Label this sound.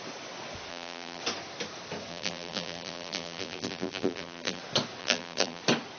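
hammer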